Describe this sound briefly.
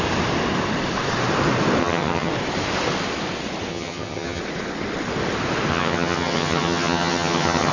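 Gentle sea waves breaking against rocks and washing up a rocky beach, swelling and fading in slow surges.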